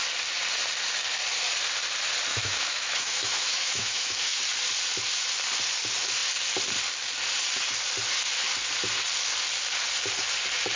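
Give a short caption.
Shredded chicken, spring onions and chillies sizzling in a hot metal wok while a spatula stirs and scrapes them against the pan.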